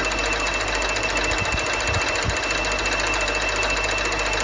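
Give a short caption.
ELMO F-120 film projector running.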